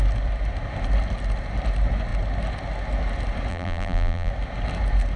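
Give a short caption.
A KTM 390 Adventure's single-cylinder engine runs steadily in fourth gear at cruising speed, under heavy wind buffeting on the microphone.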